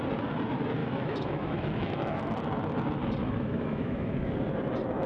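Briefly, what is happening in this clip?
Jet noise from a Su-30MKM fighter's twin AL-31FP afterburning turbofans, heard from the ground as the aircraft manoeuvres overhead. The noise is loud and steady.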